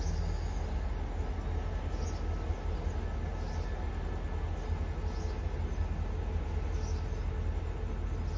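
SRT CSR-built diesel-electric locomotive running with a steady low rumble as it moves slowly at low speed, with faint high ticks now and then.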